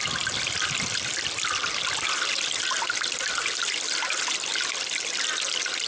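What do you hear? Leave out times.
A steady, fine crackling hiss like trickling water.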